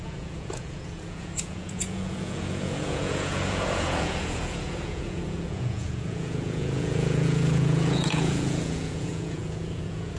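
A motor vehicle's engine runs in the background as a low hum, swelling as it passes about seven and a half seconds in, with a brief whine at its loudest. A few faint clicks come from wires being handled.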